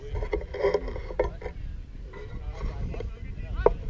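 Distant shouts from players on the field, short calls near the start, around a second in and just before the end, over a steady low rumble of wind on the microphone.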